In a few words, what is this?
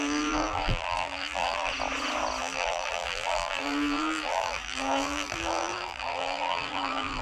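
frog chorus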